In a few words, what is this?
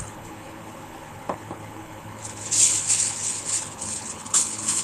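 aluminium foil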